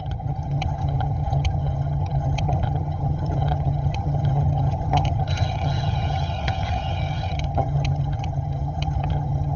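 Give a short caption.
Riding a bicycle on a rough path heard from a GoPro mounted on the rider or bike: steady wind rumble on the microphone and tyre noise, with frequent rattles and clicks from the bike.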